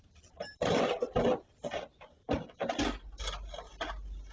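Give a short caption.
Irregular knocks, scrapes and clatter of a man handling objects and loose brick at a hole broken through a masonry wall.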